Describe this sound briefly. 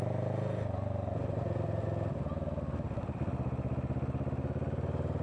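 Motorcycle engine running at low revs, heard from the saddle, its note wavering as the throttle is eased on and off.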